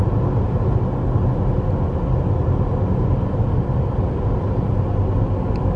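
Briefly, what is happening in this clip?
Steady road noise inside a moving car's cabin: a constant low drone of tyres and engine at road speed.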